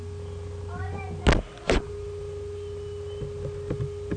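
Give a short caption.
Computer keyboard typing a short word in a quick run of light clicks, with a few louder single clicks before and after it. A steady electrical hum with a constant tone runs underneath.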